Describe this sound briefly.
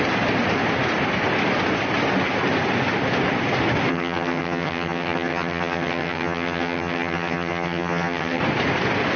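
Heavy rain falling on a paved road and puddles, a steady even hiss.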